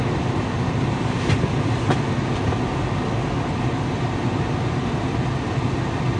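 Steady low rumble of traffic and cabin hum heard from inside a car standing still, with two faint ticks about one and two seconds in.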